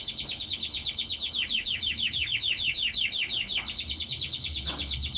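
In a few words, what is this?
canary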